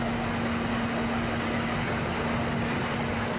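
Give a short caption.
A small-gauge park train running along its track, heard from aboard: a steady rumble with irregular clicks from the wheels on the rails.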